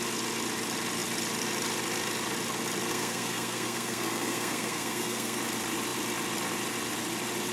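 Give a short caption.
Lathe running steadily with a skew chisel taking light cuts on a square acrylic resin pen blank, the edge making chipping noises as it hits the blank's remaining corners. The cuts are kept shallow so the resin does not pit or shatter.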